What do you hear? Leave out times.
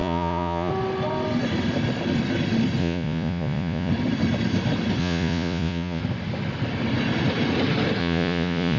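A train running through the station, with loud wheel-and-rail noise.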